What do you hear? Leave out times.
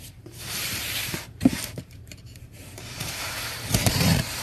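Utility knife slicing packing tape on a cardboard box: repeated scraping and tearing strokes as the blade runs along the seams.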